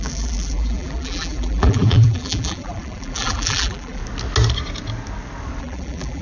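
A few sharp mechanical clicks and knocks from handling a stripped-down Zeiss Contarex camera body on a work mat, with a brief rustle; the sharpest click comes about four seconds in.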